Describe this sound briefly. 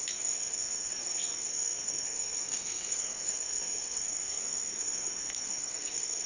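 Insects droning steadily at a high pitch.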